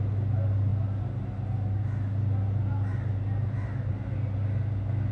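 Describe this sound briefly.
A loud, steady low hum with several steady tones above it, like a machine running, and people talking in the background.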